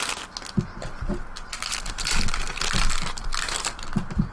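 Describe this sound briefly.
Trading-card pack wrappers crinkling and tearing as packs are opened one after another and the cards pulled out and stacked. The rustles come in irregular bursts all through.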